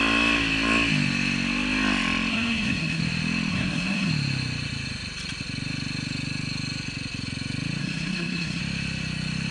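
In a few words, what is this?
motorcycle engine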